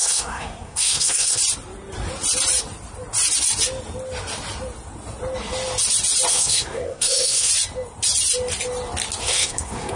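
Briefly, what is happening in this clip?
Sandpaper being rubbed by hand over the painted steel frame of a mini bike, sanding through the old coats of paint with quick back-and-forth strokes.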